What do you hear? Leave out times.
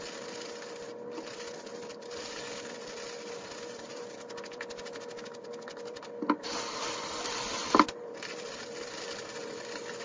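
Shaving brush swirling soap lather over a stubbled face: a soft, steady scratchy brushing over a faint steady hum.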